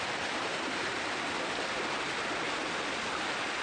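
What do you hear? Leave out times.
Steady rush of running water, like a waterfall spilling into a pool.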